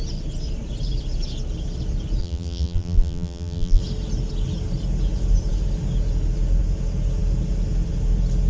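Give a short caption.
Low, steady rumble of a car's engine and tyres heard from inside the cabin while driving slowly on a concrete road.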